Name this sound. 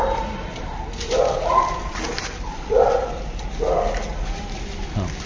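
dog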